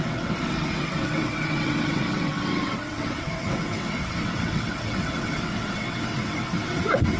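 Electric food-processor grater running steadily while squash is pushed down its feed tube onto the grating disc. A sharp knock comes near the end.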